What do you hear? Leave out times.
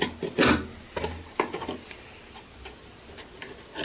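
Scattered clicks, taps and light scraping of metal parts as a rusty vintage hand-crank coffee grinder is taken apart with a wrench and by hand, with a few sharper metal knocks.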